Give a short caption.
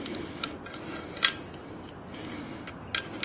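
Open-end spanner working a brass gas fitting on a camp stove's steel burner: scattered sharp metallic ticks and clicks as the nut is spun onto its thread.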